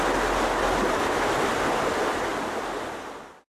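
Steady rush of flowing water, fading out from about two and a half seconds in and cutting to silence.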